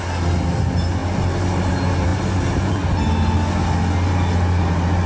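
Caterpillar 345C hydraulic excavator's diesel engine running steadily with a deep, loud drone while it digs.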